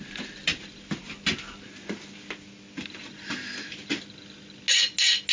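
Hand file rasping on the edge of a metal disc: faint scrapes and taps at first, then a quick run of about four loud rasping strokes near the end. The file biting into the corner shows the metal is soft.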